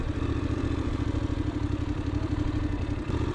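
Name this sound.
motorcycle engine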